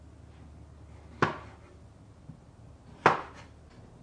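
A meat cleaver chopping tomatoes in half on a wooden cutting board: two sharp knocks of the blade hitting the board, about two seconds apart, with a faint tap between them.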